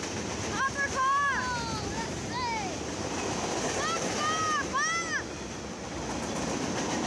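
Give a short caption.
Long CSX freight train passing close by: a steady rumble of wheels on rail with clickety-clack over the joints. Many short squeals rise and fall in pitch throughout.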